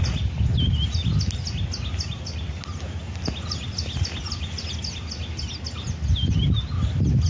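Birds chirping in quick, regular, high repeated calls, several a second, over low rustling that grows louder near the end.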